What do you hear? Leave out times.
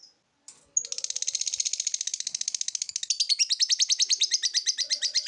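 Lovebird singing the long chatter that hobbyists call 'ngekek panjang'.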